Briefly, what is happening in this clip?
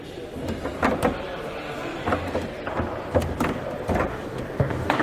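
Table-football (foosball) play on a Leonhart table: the ball knocks against the player figures and the table walls, and the rods slide and clack, in a run of irregular sharp knocks.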